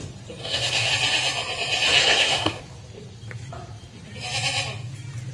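A goat bleating, one long call of about two seconds and then a short one, with two sharp knocks of a cleaver chopping meat on a wooden block.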